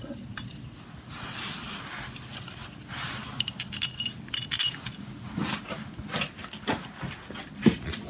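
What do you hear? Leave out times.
Metal tools and parts clinking and scraping during hand work on the cam-locking jig atop a BMW N54 cylinder head: scattered light clicks.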